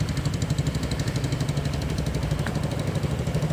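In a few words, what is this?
tractor engine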